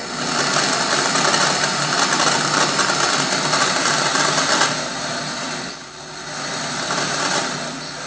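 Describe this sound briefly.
Static hiss from an analog TV's speaker tuned to a UHF channel with too weak a signal, swelling and dipping a few times as the signal fades in and out.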